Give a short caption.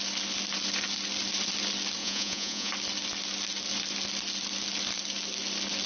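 Irish rashers, sausages and white pudding frying in a little olive oil in a pan: a steady dense sizzle with occasional sharper pops.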